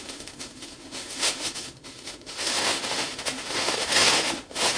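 Purple tissue paper rustling and crinkling as it is pulled and torn off a wrapped book, faint at first and louder from about a second in.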